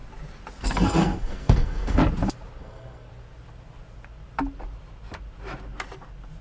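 Wooden camper fittings being handled. About half a second in, there is a loud stretch of wood rubbing and knocking as the wooden tabletop is taken down. Later come a few light wooden knocks as a wooden box is set into a wall rack.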